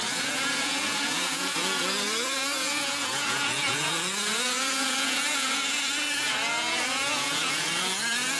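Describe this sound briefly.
Several 1/5-scale RC off-road race trucks with small two-stroke gas engines, running together and each revving up and down, so that their pitches rise and fall over one another continuously.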